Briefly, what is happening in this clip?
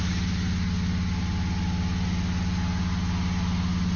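Hot air balloon inflator fan's gas engine running steadily at constant speed, blowing cold air into the balloon envelope during cold inflation.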